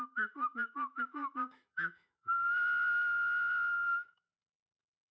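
A trombone piece performed by mouth. It opens with a quick run of short, separate vocal notes, then moves to one long, steady whistled note held for nearly two seconds.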